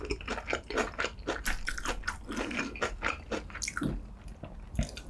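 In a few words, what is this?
chewing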